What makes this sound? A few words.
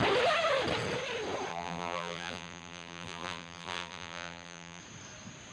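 tent fabric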